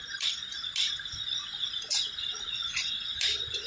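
A hand lighter being struck again and again with sharp single clicks at uneven intervals, about five in all, in repeated attempts to light a torch that will not catch. Crickets chirr steadily underneath.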